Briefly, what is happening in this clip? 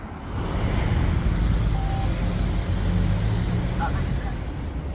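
Road traffic passing.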